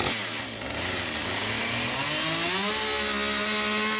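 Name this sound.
chainsaw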